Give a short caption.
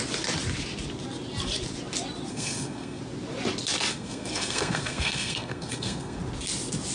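Paper squares being handled and pressed flat against a wall by hand: faint scattered rustles and rubs, with a few sharper crackles.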